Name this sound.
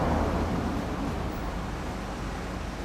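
car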